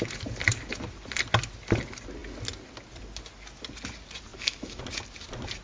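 Scattered light clicks and taps of a hex driver and hands working screws into the chassis plate of an RC buggy, irregular, a few per second.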